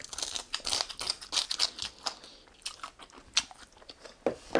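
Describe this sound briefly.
A person chewing and crunching crispy food close to the microphone, with frequent sharp crackles and bites.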